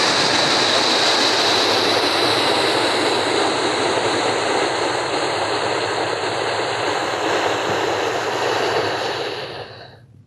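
A man's long, slow exhale, a steady hissing breath that lasts about ten seconds and fades gradually. It is the contracting out-breath of a deep diaphragmatic breathing exercise. A fainter breath starts just before the end.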